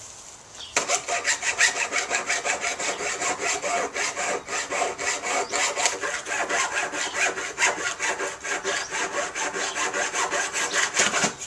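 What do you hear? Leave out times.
Hand saw cutting through a wooden fence in rapid, rhythmic back-and-forth strokes. Two long bouts of sawing.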